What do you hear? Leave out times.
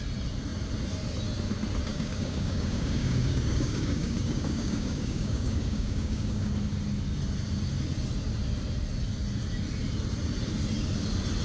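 Double-stack intermodal freight train of well cars loaded with containers rolling past, the wheels running steadily on the rails.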